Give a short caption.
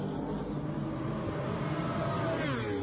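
Several superbike race motorcycles at high revs passing one after another at speed.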